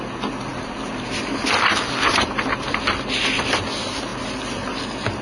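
Sheets of paper rustling and crackling as they are picked up and handled, loudest about one and a half seconds in, then a few shorter crackles, over a faint steady hiss.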